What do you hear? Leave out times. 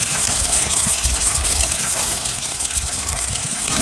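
Steady rush of running water with small trickling and gurgling sounds, over a fluttering low rumble.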